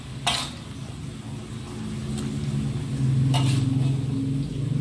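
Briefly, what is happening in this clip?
A metal spatula clinks a few times against a wok and glass bowl as stir-fried bamboo shoots are served out, with two louder clinks.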